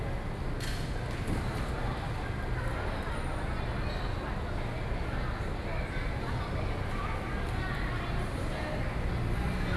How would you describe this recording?
in the Station hall, Sony PCM D50 + Soundman OKM II